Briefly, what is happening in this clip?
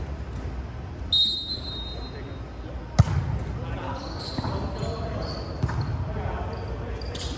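An indoor volleyball rally in a large hall: a few sharp smacks of the ball being hit, mixed with players' shouts and calls.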